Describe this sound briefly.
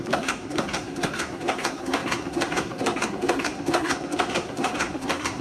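Screw thread rolling machine running, rolling drywall screw blanks.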